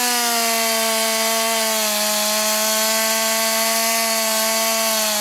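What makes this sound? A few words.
chainsaw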